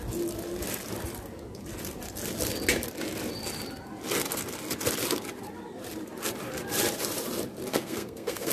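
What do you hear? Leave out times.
Clear plastic film crinkling and crackling as it is peeled off and pulled away from a flat metal plaque, in irregular uneven crackles.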